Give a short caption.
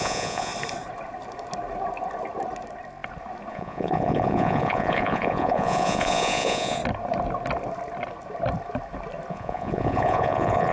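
Scuba diver breathing through a regulator.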